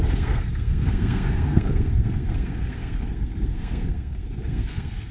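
Wind buffeting a GoPro's microphone while skiing downhill: a heavy, steady low rumble, with the hiss of skis sliding over snow above it.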